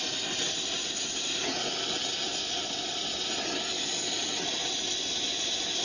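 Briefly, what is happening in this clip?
Steady hissing of an oxy-fuel brazing torch flame, heating the brazed copper joints of a heat pump reversing valve to unbraze and pull off the old valve.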